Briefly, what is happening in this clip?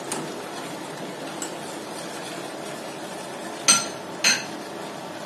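Metal whisk stirring milk in a steel pot.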